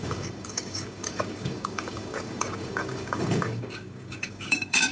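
A metal spoon clicking and scraping as it stirs in a plastic cup. A few louder clinks of cutlery against dishes come shortly before the end.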